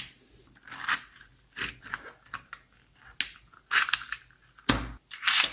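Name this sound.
magnet balls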